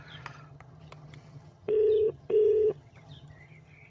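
British telephone ringing tone as heard by the caller, the sign that the line is ringing at the other end: one double ring of two short steady tones about two seconds in. A low steady hum runs underneath.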